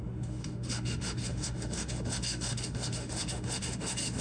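The edge of a card scraping the coating off a scratch-off lottery ticket in rapid back-and-forth strokes.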